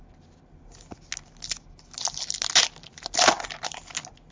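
Foil trading-card pack wrapper crinkling and tearing as it is opened, in a quick run of crackles that is loudest about two and a half to three and a half seconds in.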